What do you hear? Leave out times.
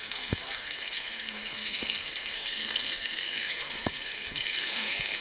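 Märklin model train running on metal track: a steady, high-pitched whirr from the locomotive's motor and gears, with a few faint clicks.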